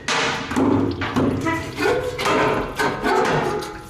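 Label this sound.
impact driver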